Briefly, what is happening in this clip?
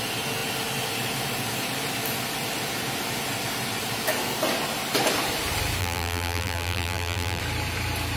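Workshop machinery sounds.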